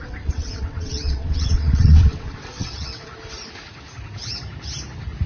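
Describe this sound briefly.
Small birds chirping repeatedly.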